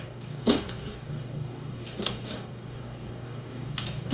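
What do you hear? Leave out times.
Scattered small clicks and taps of plastic pony beads and plastic lacing being handled on a wooden tabletop.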